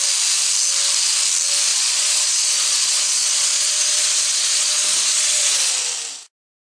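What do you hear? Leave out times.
Electric angle grinder with a sanding disc shaping a wooden grip: a steady motor whine over a loud grinding hiss, the pitch wavering slightly as the disc is pressed into the wood.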